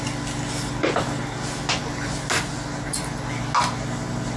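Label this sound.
plastic container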